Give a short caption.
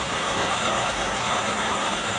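CrossCountry HST (InterCity 125) slowing to a stop at a platform: the coaches' wheels running over the rails.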